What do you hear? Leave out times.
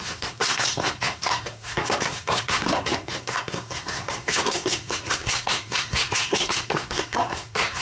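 A plastic dough scraper and hands scrape, scoop and press crumbly low-hydration biga dough against the walls and floor of a plastic dough box. The sound is sped up as a timelapse, so it comes as a dense, fast run of scrapes and clicks.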